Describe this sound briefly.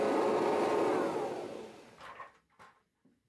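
Kirby Heritage 2 upright vacuum's motor running with the Rug Renovator shampoo attachment.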